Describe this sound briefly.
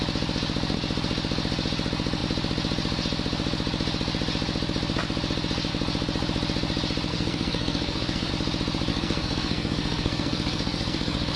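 Engine-driven table saw: a stationary engine runs steadily, turning the circular blade by belt.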